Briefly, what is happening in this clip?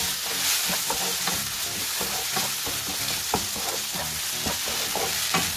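Vegetables sizzling in a non-stick frying pan while a wooden spatula stirs them, with many small scrapes and taps of the spatula against the pan.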